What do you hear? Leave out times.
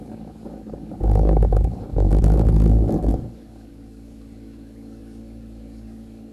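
A moth fluttering against the audio recorder's microphone.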